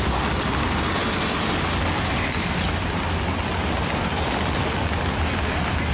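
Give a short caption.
Steady street traffic noise: a continuous low rumble of vehicles under an even hiss, with no single event standing out.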